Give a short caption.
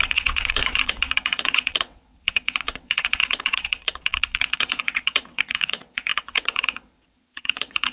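Typing on a stock KBD67 Lite R3 mechanical keyboard with lubed NK Cream switches and lubed Durock screw-in stabilizers: a fast, clacky run of key presses, pausing briefly a few times.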